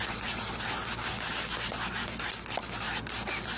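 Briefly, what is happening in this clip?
Pencils scratching on paper with scattered light taps as students write.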